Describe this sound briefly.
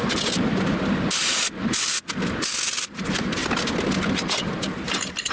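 Small steel parts being handled, clamped in a bench vise and fitted into a lathe chuck: intermittent metallic clicks and short scraping bursts.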